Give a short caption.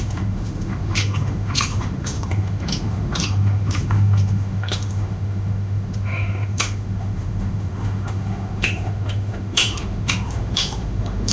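A man chewing and biting food, a Thai pounded long-bean salad eaten by hand, with many short wet clicks and crunches of eating. A steady low hum runs underneath.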